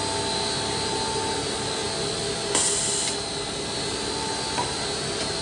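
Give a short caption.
Steady running of plastic pellet drying and blending machinery, a vacuum loader and weigh-scale blender, with a steady whine over the machine noise.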